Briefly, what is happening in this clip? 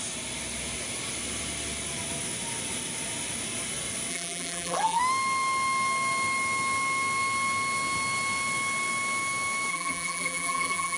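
Gison GPD-231 air drilling machine: a steady hiss of compressed air.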